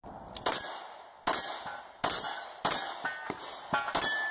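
Pistol firing a string of five loud shots, the first four roughly three-quarters of a second apart and the last after a longer pause, each followed by a ringing tail. A faint ringing tone lingers after some of the later shots.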